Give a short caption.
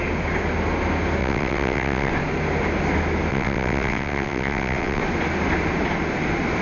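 Mercedes-Benz Conecto G articulated city bus heard from inside the passenger cabin while under way: steady engine drone with road and body rumble.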